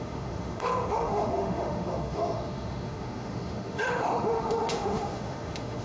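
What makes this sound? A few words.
dog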